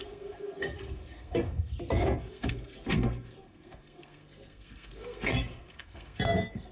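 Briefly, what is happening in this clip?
Cast-iron rear brake drum of a Ford Transit MK6 being worked onto the hub over the new brake shoes and pulled off again: a series of separate metal clunks and knocks.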